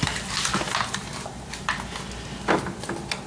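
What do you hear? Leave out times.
Scattered light clicks and taps of plastic dolls and toy pieces being handled.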